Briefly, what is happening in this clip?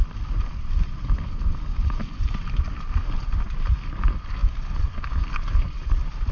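Wind buffeting the microphone of a mountain bike ride, a continuous gusty rumble, with the faint rattle and hum of the bike rolling over the dirt trail.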